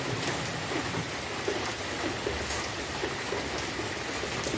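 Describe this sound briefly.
Steady rain falling on trees and wet ground, with scattered louder single drop hits.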